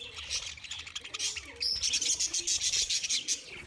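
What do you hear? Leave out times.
Flock of budgerigars chirping without a pause, many short calls overlapping.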